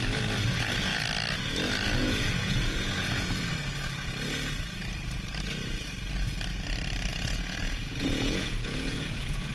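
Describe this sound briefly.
Off-road dirt bike engines running along a trail, revving up and down as the riders work the throttle.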